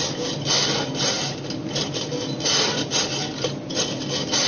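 Hand-cranked wave machine running, its crank mechanism and metal rods clicking and scraping in repeated bursts about twice a second.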